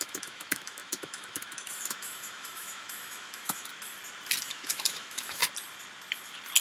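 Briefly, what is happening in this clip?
Computer keyboard being typed on: irregular, uneven key clicks over a faint steady background noise.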